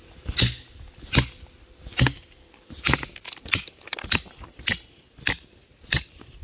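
Hammer blows on a steel rock chisel wedged in a crack in the rock ledge: about ten sharp metallic strikes, a little more than one a second, driving the chisel in to split the rock open.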